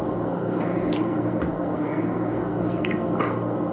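A person chewing food with a few faint, scattered mouth clicks, over a steady low hum.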